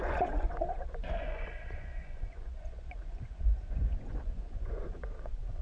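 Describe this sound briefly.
Muffled underwater rumble and gurgling picked up by a speargun-mounted camera in its waterproof housing.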